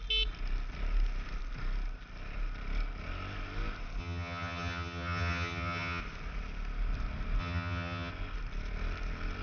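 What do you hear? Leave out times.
Dirt bike engine running as it rides through deep snow, its revs rising and falling, over a steady deep rumble.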